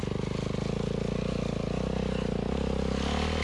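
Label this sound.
motorcycle engine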